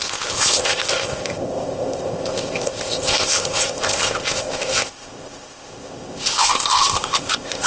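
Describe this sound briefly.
Hands handling small plastic boxes and a plastic tub of slime: irregular sharp clicks, taps and crackles of plastic and sticky slime. Two brief silent gaps break it up.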